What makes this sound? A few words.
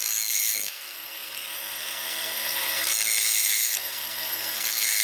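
drill bit sharpener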